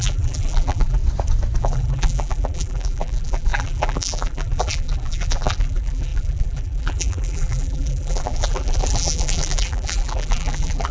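Close-miked eating sounds: irregular sharp wet clicks and smacks from chewing mousse cake and from a knife cutting through the cake, over a steady low rumble.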